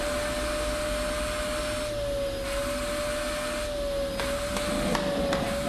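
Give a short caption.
Vacuum cleaner running steadily.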